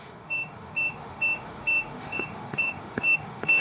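Pen-style Tic Tracer non-contact voltage tester beeping: eight short, high-pitched beeps, about two a second. The beeping means it is detecting voltage on a live cable, showing that the tester works.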